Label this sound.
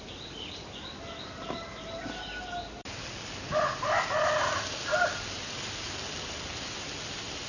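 rooster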